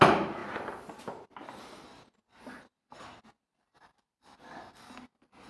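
Plastic latch clip on a Prestige Typhoon 05 wet & dry vacuum cleaner released with a loud clack, followed by a string of faint plastic scrapes and knocks as the motor head is lifted off the drum; the motor is not running.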